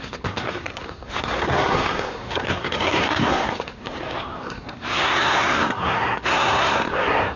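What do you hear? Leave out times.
An inflatable sleeping pad being blown up by mouth.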